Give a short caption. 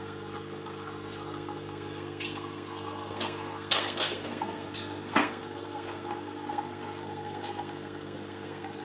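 Philips L'OR Barista capsule coffee machine's pump humming steadily while it brews coffee into a glass mug. A few sharp clicks come through.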